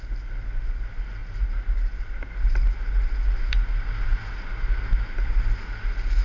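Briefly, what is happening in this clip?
Wind buffeting a helmet-mounted GoPro on a fast downhill mountain-bike descent, with tyre noise on the dirt trail and frequent short clicks and rattles from the bike over bumps.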